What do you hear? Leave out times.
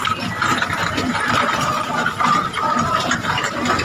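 Supermarket ambience: irregular small clicks and light rattling over a faint steady hum and a steady high tone.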